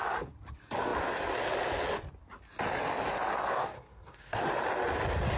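Jet of water from a garden hose spray nozzle hitting a hard plastic kiddie pool, a rushing spatter in four spells of about a second each with short gaps between.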